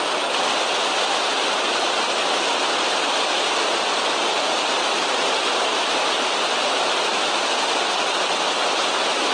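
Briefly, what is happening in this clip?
Small waterfall spilling over a low rock ledge into a stream pool: a steady rushing of water.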